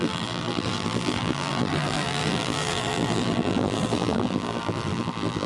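Small engines of a Yamaha PW50 minibike and a Raptor 80 quad racing on a dirt track, a high-pitched engine note held at high revs. The note climbs a little early on and dips near the end as the riders ease off.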